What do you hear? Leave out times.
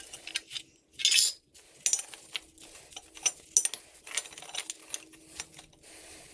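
Angle grinder running.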